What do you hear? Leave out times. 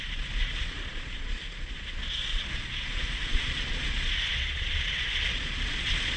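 Wind buffeting the microphone of a helmet-mounted camera while riding down a groomed ski slope.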